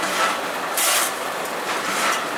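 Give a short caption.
Loose green PVC granules rattling in about six short, sharp swishes as they are scooped and shifted by hand beside a plastic jerrycan.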